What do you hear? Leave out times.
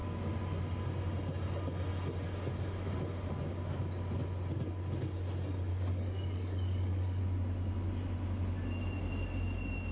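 UTA FrontRunner commuter train arriving.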